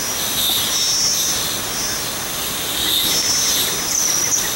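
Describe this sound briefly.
Steady high-pitched insect chorus with a pulsing buzz, with scattered short, sharp bird chirps above it.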